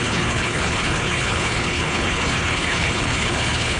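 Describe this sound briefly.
Piper Arrow's piston engine and propeller droning steadily, heard inside the cabin in flight.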